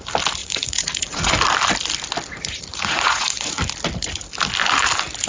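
Hands squeezing and mixing a boolani filling of boiled potatoes and chopped greens in a steel bowl: faint, irregular mashing and crackling.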